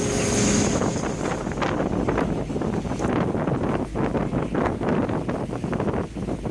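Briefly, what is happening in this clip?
Damen ASD 2411 harbour tug's twin 16-cylinder turbocharged Caterpillar diesels running, a steady hum with a high whine over wash and wind noise on the microphone.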